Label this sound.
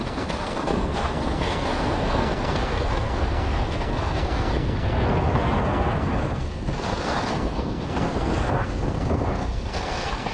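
skiing wind noise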